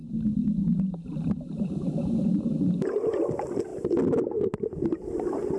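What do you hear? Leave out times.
Muffled underwater rumble and gurgling, with scattered clicks, picked up by a camera held underwater while snorkelling.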